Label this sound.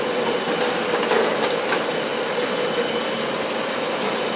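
copier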